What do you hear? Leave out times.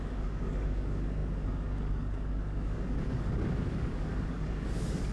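Car driving at town speed, heard from inside the cabin: a steady low engine drone with tyre and road noise.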